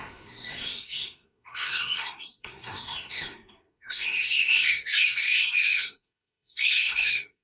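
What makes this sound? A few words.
bird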